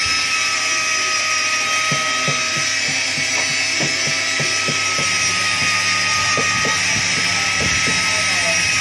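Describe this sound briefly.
Jeweller's electric micromotor handpiece (hand machine) running with a steady high-pitched whine while its bur cuts a design into a gold piece.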